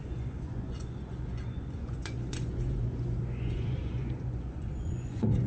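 Kitchen utensils and dishes clinking a few times over a steady low hum, with one heavy thump about five and a half seconds in.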